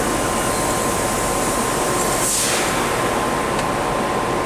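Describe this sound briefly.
Steady machinery noise of a running Bodor T6A laser tube cutting machine.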